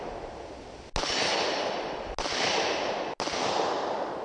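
Glock 43 9mm subcompact pistol firing three shots about a second apart, each crack followed by a long echo rolling back from the surrounding woods.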